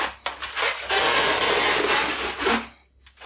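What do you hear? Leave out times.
Latex modelling balloons rubbing against each other as a red and a white balloon are twisted together, in spells with short pauses.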